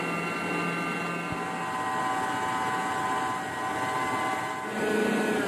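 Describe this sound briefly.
Electric stand mixer running, its motor giving a steady whine as the flat beater works the batter in a steel bowl.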